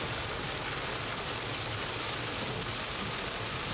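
Heavy rain pelting a car's windshield and roof, heard from inside the car as a loud, steady hiss.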